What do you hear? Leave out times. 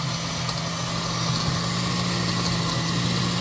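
Oster countertop blender motor running at speed, churning a thick mix of onion, scallion, peppers, seasoning and vinegar into a jerk marinade.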